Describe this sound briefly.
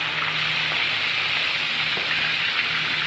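Whole fish deep-frying in a large steel wok of hot oil: a steady sizzle of the bubbling oil that slowly gets quieter.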